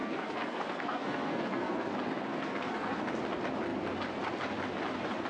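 A large audience patting their legs in unison to imitate heavy rain in a group 'thunderstorm': a dense, steady clatter of many hands striking at once.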